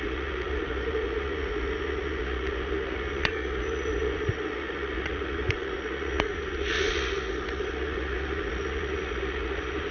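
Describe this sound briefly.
Diesel engines running steadily.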